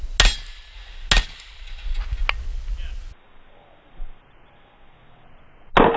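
Gunshots from a 9 mm Glock 43 subcompact pistol: two loud shots about a second apart, a fainter crack a second later, then another loud shot near the end that rings on briefly.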